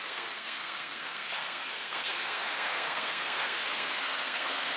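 A strong jet of water gushing from a spout and splashing onto a tiled floor, a steady rushing that grows a little louder about two seconds in.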